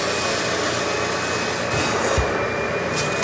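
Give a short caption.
Upholstery hot-water extraction wand working a fabric sofa cushion: the vacuum draws steadily with a thin whine while the spray hiss cuts in and out with each stroke.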